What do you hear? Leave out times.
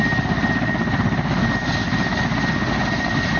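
Mi-8-family military helicopter running on the ground with rotors turning: a steady, loud rotor and twin-turboshaft engine sound with a constant high turbine whine.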